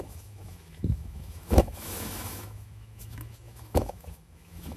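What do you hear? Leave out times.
Lawn mower tire and wheel being turned over and set down by hand on a wooden tabletop, giving about half a dozen dull thumps at uneven intervals. The tire is being rolled to spread the sealant inside it.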